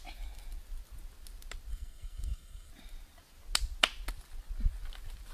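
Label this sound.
firewood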